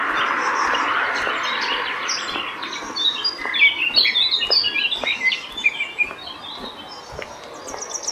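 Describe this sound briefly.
Songbirds singing and trilling over crunching footsteps on gravel.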